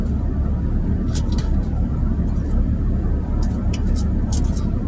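Steady low rumble in a minivan's cabin, with a few faint clicks and rustles of a plastic fork picking through salad in a plastic container.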